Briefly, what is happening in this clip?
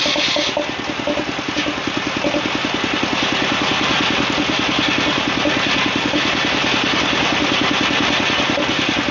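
Engine-driven circular saw bench running steadily while ripping Bayur wood into rafter boards.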